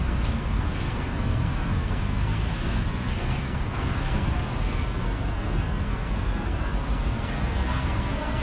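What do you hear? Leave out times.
Steady city traffic noise: cars and taxis driving past on a cobbled road, with a low rumble throughout.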